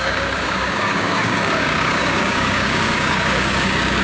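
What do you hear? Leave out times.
TAFE tractor's diesel engine running steadily while it pulls a box leveller through soft ploughed soil.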